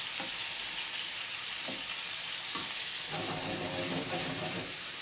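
Tuna steaks sizzling in a frying pan with a steady hiss and a few light clicks. A held humming tone comes in about three seconds in and lasts about a second and a half.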